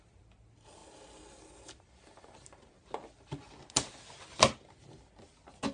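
Handling and opening a computer's packaging box: a soft rubbing or sliding noise about a second in, then a series of short sharp knocks and clicks, the loudest a little past the middle.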